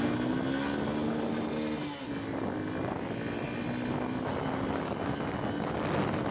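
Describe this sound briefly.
Honda Unicorn's 150 cc single-cylinder four-stroke engine revving up through the gears under hard acceleration.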